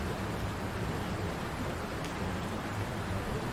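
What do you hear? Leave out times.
Rain falling steadily: an even, unbroken hiss of drops that stays level throughout.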